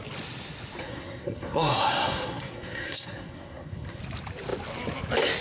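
Water and wind noise around a small tinny as a big snapper is being netted beside it, with a short gasped 'oh' about one and a half seconds in. A brief sharp noise comes about three seconds in, and a louder one near the end.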